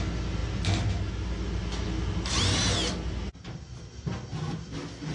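Steady whirring hum of an electric motor that cuts off suddenly about three and a half seconds in. Knocks of sheet-metal panels being handled, and a short high metallic squeal just before the hum stops.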